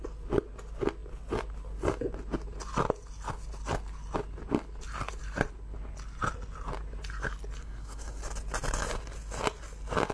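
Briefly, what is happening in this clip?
Clumps of crushed ice being bitten and chewed close to the microphone.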